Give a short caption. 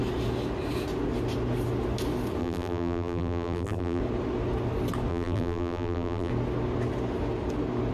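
Short ratcheting rasps and scattered clicks of nylon zip ties being pulled tight to secure a wiring harness, over a steady low hum.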